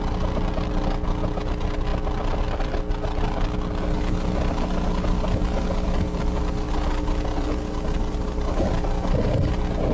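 Low, steady electrical mains hum from the church sound system, with faint room noise and a brief knock near the end.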